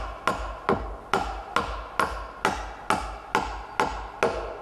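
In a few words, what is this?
hammer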